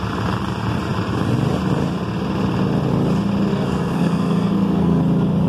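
Small garden tractor engines running, one revving up about one and a half seconds in and then holding a steady, stronger note.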